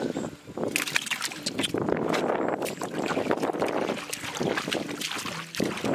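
Water splashing and sloshing, with many short, sharp splashes.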